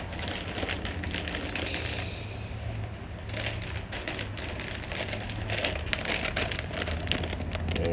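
A plastic snack bag of Herr's Carolina Reaper cheese curls crinkling and crackling irregularly as it is handled and turned over in the hands. Near the end a louder, steady pitched sound comes in.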